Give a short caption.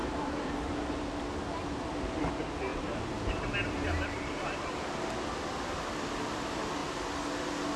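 Indoor airport terminal ambience: a steady mechanical hum with a continuous low tone, under faint background chatter of passing people.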